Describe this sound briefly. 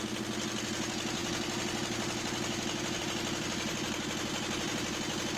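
Stationary diesel engine driving a tubewell water pump, running steadily with rapid, even exhaust beats.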